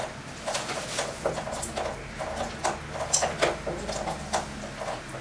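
A halved citrus fruit being twisted and pressed on a plastic hand juicer's reamer: a run of short, irregular rubbing and squishing strokes, two or three a second.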